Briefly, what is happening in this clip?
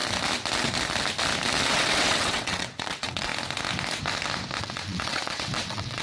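Fireworks going off in a dense, continuous crackle of many rapid pops, with aerial shells bursting overhead.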